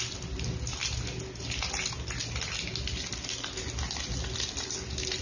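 Homemade borax slime being stretched and kneaded by hand, giving faint, irregular sticky clicks and crackles, one a little louder about one and a half seconds in.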